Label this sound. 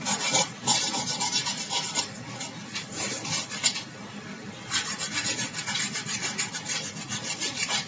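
nail file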